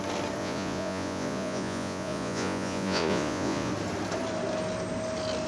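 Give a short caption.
Heavy demolition excavator's diesel engine running steadily.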